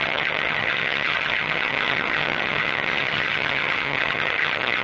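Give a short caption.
Loud, steady drone of propeller aircraft engines.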